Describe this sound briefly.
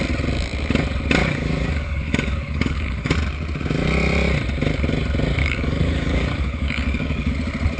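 KTM single-cylinder off-road motorcycle idling, with a few sharp knocks.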